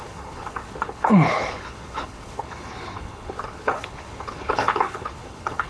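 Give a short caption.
Gloved hands working a hose connector in an engine bay.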